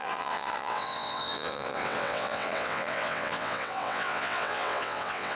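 A referee's whistle blows once, a short steady shrill tone about a second in, stopping the action. Around it are gym crowd noise and voices, and thumps and scuffs from the wrestlers on the mat.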